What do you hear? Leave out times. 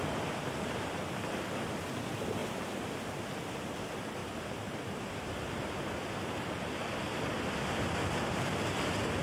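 Ocean surf washing over a rocky shore, recorded in stereo through a blimp-shielded microphone.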